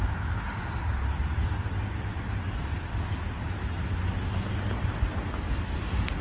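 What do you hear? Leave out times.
Outdoor park ambience: small birds giving short high chirps, several in quick runs of three or four notes, over a steady low rumble.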